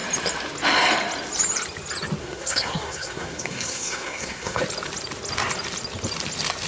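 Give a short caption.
African wild dogs giving many short, high-pitched twittering chirps.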